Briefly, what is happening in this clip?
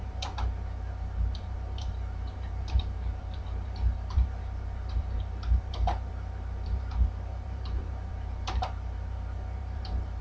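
Computer keyboard keys clicking faintly and irregularly as a sentence is typed, over a steady low hum.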